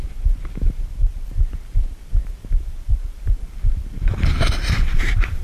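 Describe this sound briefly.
Skis running downhill over snow, heard on a body-worn action camera: a steady low rumble full of irregular thumps and knocks from the skis and camera mount.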